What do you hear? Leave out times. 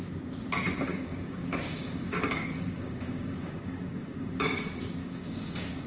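Kitchen dishes and utensils being handled: a series of irregular sharp clinks and knocks.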